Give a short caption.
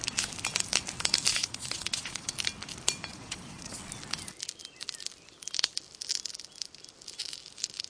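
A wood fire crackling and popping, with green pimiento peppers sizzling in a steel pan set over the flames and embers.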